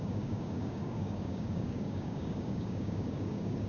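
Steady low rumble of a distant Ohmi Railway 800-series electric train running toward the listener.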